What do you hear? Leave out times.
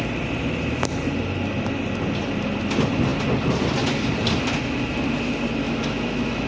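Inside a NefAZ-5299 city bus on the move: steady engine and drivetrain noise over road rumble.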